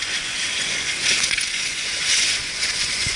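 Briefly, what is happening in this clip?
Steady fizzing hiss of breaking surf and foam washing around an inflatable boat, with scattered dull thumps and a few sharp knocks.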